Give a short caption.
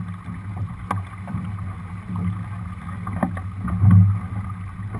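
Water rushing and splashing along the hull of a Lightning sailing dinghy under sail, with wind buffeting the microphone. A few knocks from the boat.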